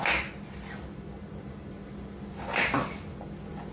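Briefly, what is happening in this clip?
Kitchen knife cutting raw potatoes on a wooden chopping board.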